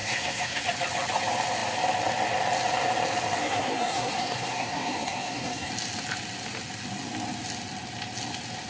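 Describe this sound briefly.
Handheld battery milk frother with a double whisk head whirring in a glass mug of milk: a steady small-motor hum with the milk churning into foam.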